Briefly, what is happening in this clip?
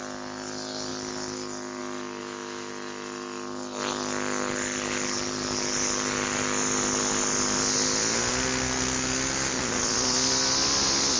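Pneumatic air hammer with a carbide-tipped chisel chipping into a stone block, set to low pressure.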